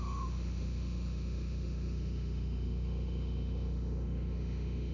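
A steady low hum, like a motor running. A short, faint whistling call fades out just after the start.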